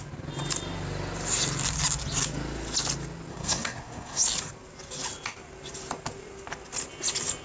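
Rigid foam insulation being scraped and cut away from a refrigerator's back with a hand tool: a rapid, irregular series of short, sharp scratchy scrapes.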